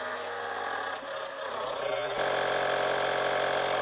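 AUXITO A501 portable tire inflator's small electric compressor running steadily while pumping a road bike tire through a Presta valve adapter toward 105 PSI. Its tone changes abruptly about two and a half seconds in.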